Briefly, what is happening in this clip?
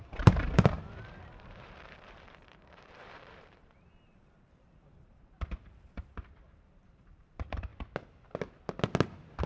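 Aerial firework shells bursting.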